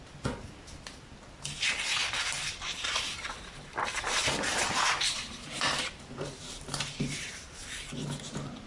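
Sheets of paper rustling as pages are turned over by hand, in several bursts, with one sharper crackle a little past the middle.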